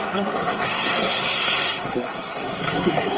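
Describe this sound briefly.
Scuba breathing heard underwater through the camera housing.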